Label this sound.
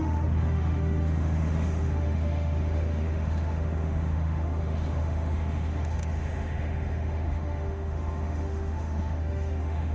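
diesel locomotive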